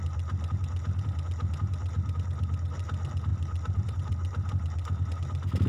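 Air-cooled single-cylinder motorcycle engine idling steadily while it warms up, during carburettor tuning. About five and a half seconds in it briefly gets louder.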